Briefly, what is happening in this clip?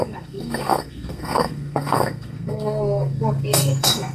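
Indistinct voices with a few sharp metallic clinks.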